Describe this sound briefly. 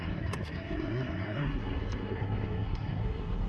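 Truck engine idling steadily.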